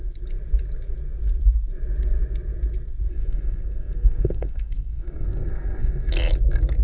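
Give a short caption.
Water heard through an underwater camera: a steady, muffled low rumble with gurgling and scattered sharp clicks.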